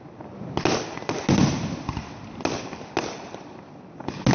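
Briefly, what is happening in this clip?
Aerial firework shells launching and bursting in quick succession.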